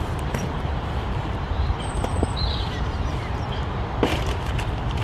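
A few light clicks and rustles of fishing tackle being handled as a tackle bag is opened and searched, over a steady low rumble.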